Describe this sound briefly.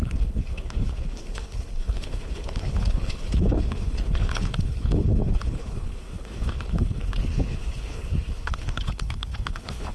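Pinnacle Neon 4 hybrid bike riding over a rough grass-and-dirt track.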